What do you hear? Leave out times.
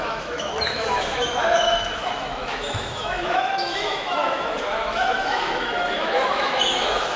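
A basketball bouncing on a hardwood gym floor among the thuds and squeaks of play, under the continuous chatter and shouts of spectators echoing around a large hall.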